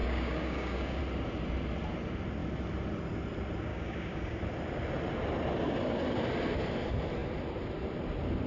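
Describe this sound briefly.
Roadside traffic.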